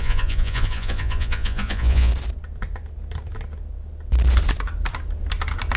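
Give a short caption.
Fast typing on mechanical keyboards.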